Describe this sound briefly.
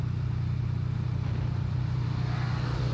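Motorcycle engine running steadily while riding, a constant low drone with road and wind noise.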